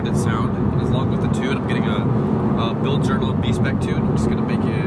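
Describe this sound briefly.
BMW E46 M3's inline-six engine droning steadily while cruising, heard from inside the cabin through its new Top Speed muffler.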